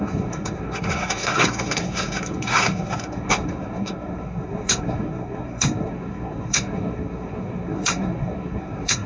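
Kitchen scissors snipping through pepperoni slices: first some small clicks and rustling as the slices are handled, then a sharp snip roughly once a second.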